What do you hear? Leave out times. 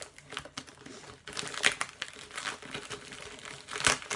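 Plastic Priority Mail poly mailer being crinkled and torn open by hand, an irregular rustling with a few sharper rips.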